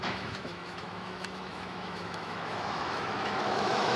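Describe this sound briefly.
A car passing by on the road.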